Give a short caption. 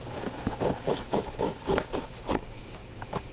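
Waxed laces pulled out through the eyelets and metal speed hooks of leather boots, scraping and clicking in several short bursts, with a low steady hum underneath.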